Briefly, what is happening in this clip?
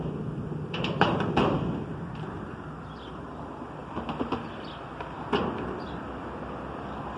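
Skateboard rolling on a skatepark ramp: a low rumble of the wheels on the surface, broken by many sharp clacks and thuds of the board hitting the ramp.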